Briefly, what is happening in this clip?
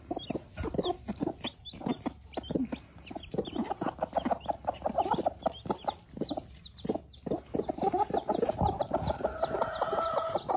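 Mother hens clucking low and repeatedly to their chicks over food, with the chicks' high peeping and quick taps of beaks pecking at watermelon and straw.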